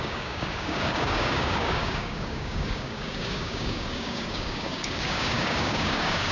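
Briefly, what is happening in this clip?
Wind buffeting the microphone over the wash of small surf breaking on a beach.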